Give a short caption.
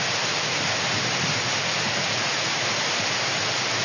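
Reservoir water overflowing the crest of a curved masonry dam and pouring down its face into the basin below: a steady, heavy rush of falling water.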